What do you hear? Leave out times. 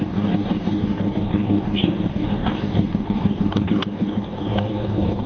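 Small diesel shunting locomotive's engine running steadily at close range, a low, even engine note.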